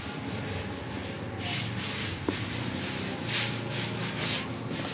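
Zipper of a hard-shell children's trolley bag being pulled open in a series of short rasping strokes, beginning about one and a half seconds in.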